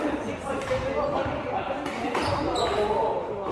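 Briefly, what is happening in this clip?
Badminton rackets striking shuttlecocks: sharp cracks at irregular intervals throughout, ringing in a large, echoing sports hall, with voices chattering.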